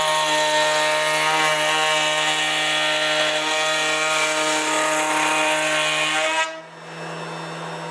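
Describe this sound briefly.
A woodworking power tool cutting wood.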